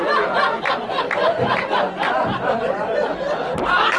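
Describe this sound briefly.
Live audience laughing, many voices at once, in response to a joke's punchline.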